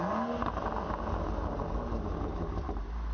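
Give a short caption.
BMW M235i's turbocharged straight-six, fitted with an M Performance exhaust, revved repeatedly while the car stands still.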